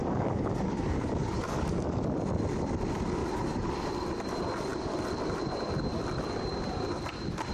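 Skateboard wheels rolling over asphalt: a steady, rough rumble, with a couple of faint clicks near the end.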